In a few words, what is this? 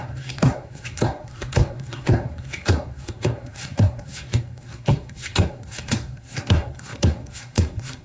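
playing cards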